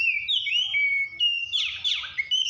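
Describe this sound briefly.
Oriental magpie-robin (Copsychus saularis) singing loudly.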